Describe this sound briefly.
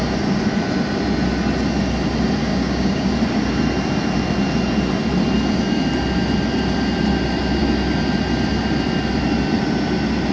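Cabin noise inside a Boeing 767-300 on its landing approach: a steady roar of jet engines and airflow, with faint high tones that shift slightly in pitch now and then.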